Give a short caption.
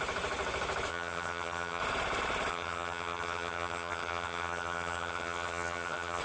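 Small stationary engine running steadily, driving a self-priming centrifugal water pump while the pump primes, before water reaches the outlet.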